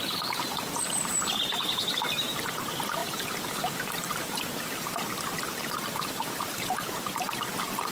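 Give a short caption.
Small shallow stream trickling faintly over stones, a steady babble of little splashes. A songbird sings short bright phrases in three bouts.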